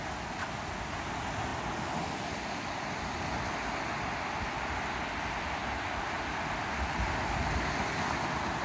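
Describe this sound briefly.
Steady hiss of surf washing on a beach, with wind rumbling on the microphone now and then.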